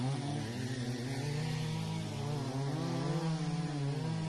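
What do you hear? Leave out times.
Chainsaw cutting up a storm-felled tree.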